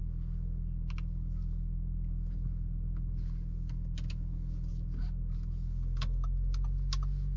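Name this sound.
car engine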